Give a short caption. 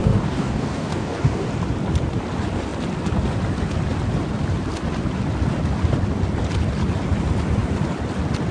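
Wind buffeting the microphone over sea water and the splashing of a swimmer's front crawl strokes.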